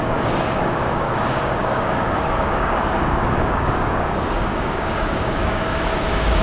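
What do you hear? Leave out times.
Jet noise from an ANA Boeing 787's Rolls-Royce Trent 1000 engines at takeoff thrust as the airliner climbs away after departure.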